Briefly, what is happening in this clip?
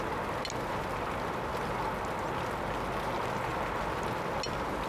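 A steady low drone, like distant machinery, with faint sharp clicks scattered through it.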